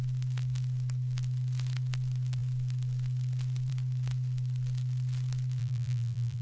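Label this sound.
test record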